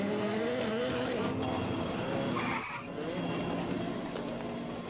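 Two EMAX Interceptor 1/24-scale electric RC cars pulling away on concrete: a wavering, tyre-squeal-like screech for about the first second and a half, then a quieter, steadier running sound as they drive off.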